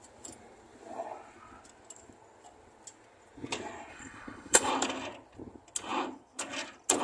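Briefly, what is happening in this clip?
Fordson Dexta three-cylinder diesel being cranked over on the starter while air is bled from its fuel system after it ran dry of diesel. A few short blips come first.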